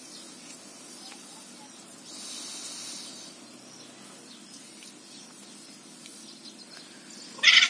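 Cat's short, loud cry about seven seconds in, followed half a second later by a shorter, lower call.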